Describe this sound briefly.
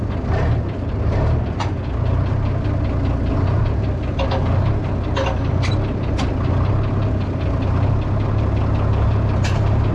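Tractor engine running steadily, close up, with a few short sharp clicks and knocks along the way.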